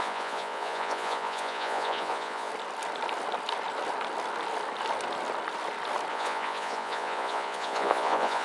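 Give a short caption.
Gravel bike tyres rolling over a loose dirt road: a steady crunching noise dotted with many small clicks of stones and rattles from the bike.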